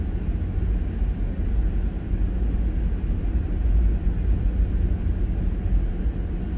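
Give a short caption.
Steady low rumble of tyres and engine inside the cabin of a car driving along a residential street.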